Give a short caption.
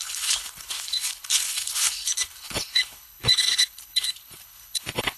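Metal detecting pinpointer beeping in short, evenly pitched bleeps as its tip is probed into leaf litter and soil.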